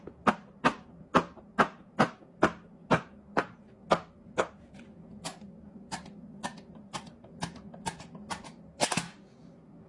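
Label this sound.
pop-it toy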